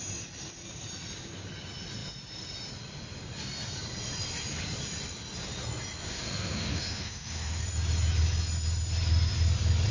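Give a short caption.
CSX double-stack intermodal container cars rolling past, wheels squealing in several high, held tones over the rumble of the train.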